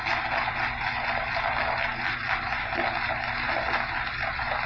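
Shaving brush whipping shaving-soap lather in a bowl: a faint, steady wet swishing with fine crackles, stopping near the end.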